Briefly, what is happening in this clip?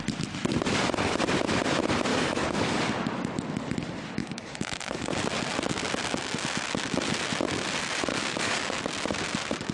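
Consumer aerial fireworks going off in fast, loud volleys: launch thumps and overhead bursts with crackling stars, broken by a few short lulls.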